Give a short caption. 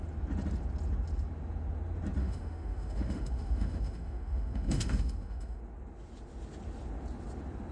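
Road noise inside a moving car's cabin: a steady low rumble of tyres and engine.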